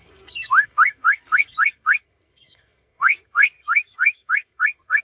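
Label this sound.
whistling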